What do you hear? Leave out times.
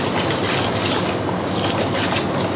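Wire whisk beating a thick spice-and-yogurt marinade in a stainless steel bowl.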